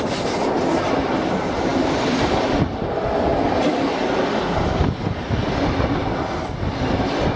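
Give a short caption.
Victorian Railways K-class 2-8-0 steam locomotive K140 running past at rail level: a loud rumble and clatter of the engine and its wheels on the rails.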